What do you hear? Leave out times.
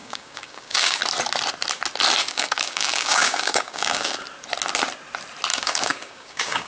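Foil wrapper of a 2016 Donruss Optic baseball card pack crinkling and tearing as it is pulled open at the seams.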